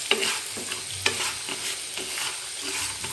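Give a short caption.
Popcorn kernels sizzling in hot oil in a nonstick pan as they are stirred with a wooden spatula.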